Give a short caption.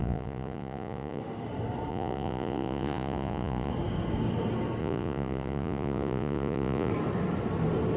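JR West 223-series electric train pulling away from the platform.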